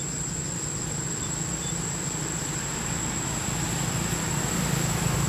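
Forest insects giving one continuous high-pitched buzzing tone, with a steady low rumble beneath it that grows slightly louder toward the end.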